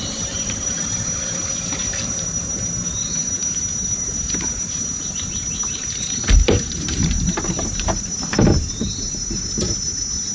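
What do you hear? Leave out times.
Insects droning steadily in one high, unbroken tone, with short chirps now and then.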